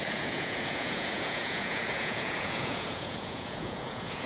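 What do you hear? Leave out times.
Small waves lapping and washing up on a sandy, pebbly shore.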